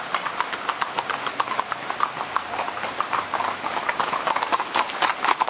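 Hooves of several ridden horses clip-clopping on a hard road in quick, overlapping clicks.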